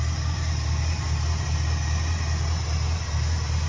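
1966 Buick Wildcat's 401 nailhead V8 idling steadily with a low, even purr, heard up close over the open engine bay.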